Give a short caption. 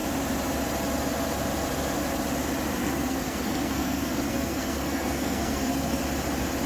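Vardhman track combine harvester running steadily with its unloading auger engaged, the engine's hum unchanging while threshed paddy grain pours from the spout into a trailer.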